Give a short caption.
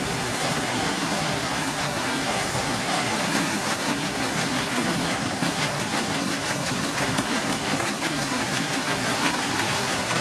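A John Deere tractor's diesel engine and a trailed Grimme 150-60 harvester running steadily, with the harvester's conveyors and webs clattering at work on beetroot.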